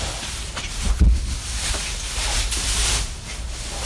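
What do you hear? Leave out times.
A foal moving about a wooden stall on straw bedding, hooves shuffling and rustling through the straw, over a steady hiss and low rumble.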